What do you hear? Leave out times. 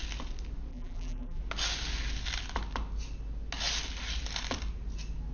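A spoon scraping, stirring and scooping dry granular bird feed in a plastic tub, in an irregular run of short rustling, rattling strokes over a low steady hum.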